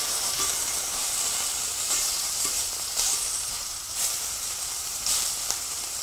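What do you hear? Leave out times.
Food frying in a hot pan: a steady sizzle with scattered pops and crackles.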